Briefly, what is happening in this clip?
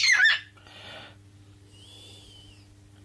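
Cockatiel chirping and squawking.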